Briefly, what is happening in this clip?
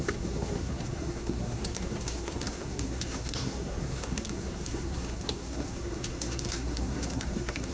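Wood fire in a fireplace crackling: irregular sharp pops and snaps, a few louder than the rest, over a steady low rumble.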